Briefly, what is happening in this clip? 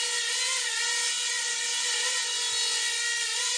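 Small coaxial copter's motors and propellers whining steadily in a hover.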